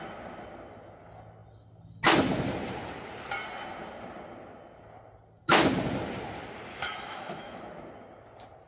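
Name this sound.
rifle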